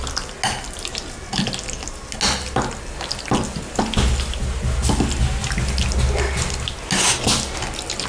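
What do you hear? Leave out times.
Metal spoon stirring chunks of chicken through a wet yogurt-and-spice marinade in a glass bowl: wet squelching, with irregular sharp clicks of the spoon against the glass.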